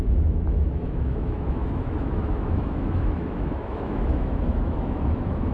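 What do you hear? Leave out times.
Low, steady rumble of city street traffic.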